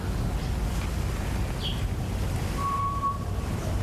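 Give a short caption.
Steady heavy wind rumble on the microphone, with forest birds chirping here and there over it.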